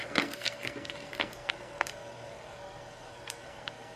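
Light clicks and taps of a swollen hard-case LiPo battery pack being pulled apart by hand, its plastic case handled and the foil-wrapped pouch cells lifted out. The clicks come thick in the first two seconds, with a couple more near the end.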